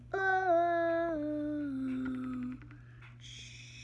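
A girl's voice holding one long hummed note for about two and a half seconds, its pitch stepping gradually lower. A short hiss follows near the end.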